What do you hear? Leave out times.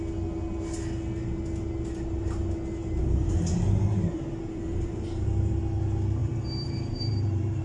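Inside the cabin of a Heuliez GX337 natural-gas city bus: the engine runs with a low rumble that swells and fades, under a steady hum, with scattered small clicks and knocks.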